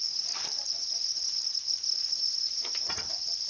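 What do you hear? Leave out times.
A dense chorus of farmed crickets chirping in their rearing pens: a steady, high-pitched trill, with a few faint knocks now and then.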